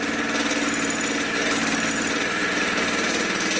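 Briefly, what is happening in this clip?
Milling machine running, its spinning cutter milling a steel bar blank to square it up.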